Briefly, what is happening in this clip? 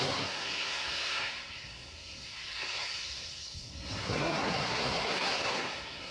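Small waves breaking and washing over a fine pebble beach, a hiss of foam and wet shingle that swells and fades in three surges.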